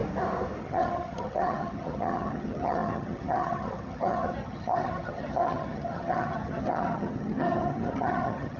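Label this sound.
dog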